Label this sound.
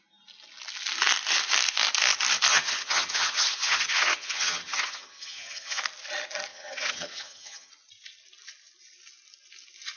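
crinkling sheet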